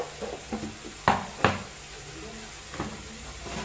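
A few light, sharp clinks and knocks of kitchen containers and utensils at uneven intervals, over a low steady hum.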